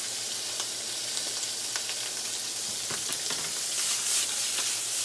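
Shrimp sizzling in hot oil in a frying pan, a steady hiss with a few light clicks. About four seconds in the sizzle swells briefly as the pan is lifted and tossed.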